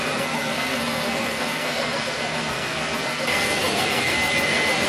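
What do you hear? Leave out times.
Qidi Q1 Pro CoreXY 3D printer starting a print.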